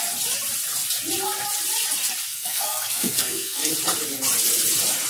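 Kitchen sink tap running steadily, the water splashing as hands are washed under it.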